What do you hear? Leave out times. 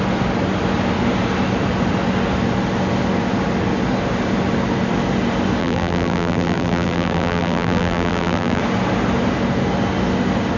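Motor-driven grinding and polishing wheel running steadily with a whirring hum, a steady low tone and a faint high whine, as a knife's bolster and heel are held against it.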